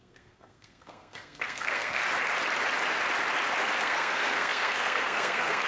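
Concert audience applauding: a few scattered claps at first, then full, steady applause from just under one and a half seconds in.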